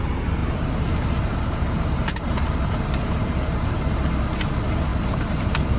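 Steady road and engine rumble heard inside the cabin of a Mercedes-Benz R350 4matic on the move, with a sharp click a little over two seconds in and a few fainter clicks after.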